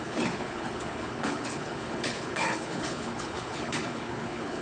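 Hanging metal tin cans and chain on a puppies' play frame clanking as Nova Scotia Duck Tolling Retriever puppies tug and knock at them: four separate metallic clanks, the third, about two and a half seconds in, the loudest and ringing briefly.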